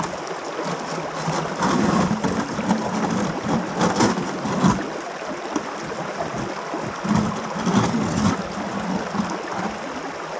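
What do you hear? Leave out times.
Steady rush of a shallow stream over stones, with scattered splashes and knocks as a gold sluice's metal riffle insert is rinsed and shaken out in a bucket of water during a clean-up.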